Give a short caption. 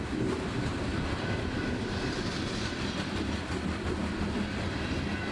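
Coal train's steel freight cars rolling past at speed: a steady rumble of wheels on rail.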